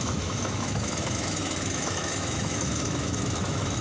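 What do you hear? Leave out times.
Small 52 cc two-stroke brush-cutter engine driving a motorized bicycle, running steadily under way, its pitch rising and falling a little.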